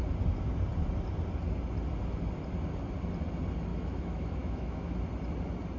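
Car cabin noise while driving slowly: a steady low rumble of engine and tyres on the road, easing slightly near the end.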